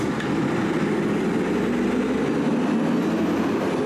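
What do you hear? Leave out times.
McNeilus Autoreach side-loader garbage truck, its diesel engine revving up and down repeatedly with a growl as the automated arm cycles. There are several sharp bangs from carts being dumped and set back down.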